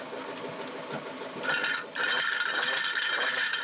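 A new electric marine toilet pump motor being test-run on temporary wiring. It starts whirring loudly about one and a half seconds in, cuts out for a moment, then runs again until it is switched off suddenly.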